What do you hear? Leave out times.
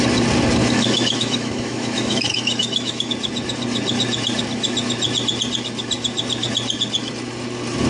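Drill press spinning a Dremel grinding stone against the top of a steel solid-lifter bucket, grinding metal off the cup to reduce valve lash. The motor hums steadily, and in stretches the stone squeals and chatters against the steel as it is pressed on.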